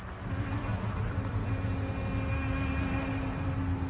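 A vehicle engine running steadily with a deep rumble and a steady hum, cutting in suddenly and growing louder about half a second in.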